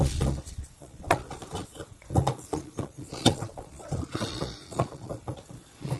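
Irregular small clicks, taps and scrapes of hands fitting a replacement bulb into the back of a Peugeot 5008 headlamp, pushing it into its seat. The loudest clicks come about one, two and three seconds in.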